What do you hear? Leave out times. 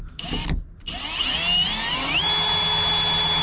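Handheld power tool running in three long spells with short stops between, its whine holding steady at times and wavering up and down in pitch at others, and dropping away as it winds down near the first stop.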